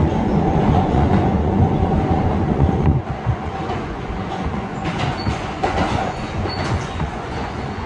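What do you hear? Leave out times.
R160B subway car running through a tunnel, heard from inside the car: a steady loud roar and rumble of wheels on rail with a steady whine.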